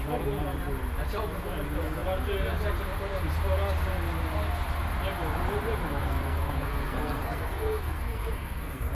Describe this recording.
standing next to a tall apartment building. a party taking place in one of the apartments. young people talking on the balcony. (sony d50)